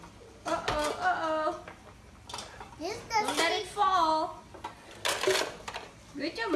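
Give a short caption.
A toddler's voice making short wordless vocal sounds in three bouts, between a few sharp knocks and clatters from a hard plastic toy garbage truck being handled.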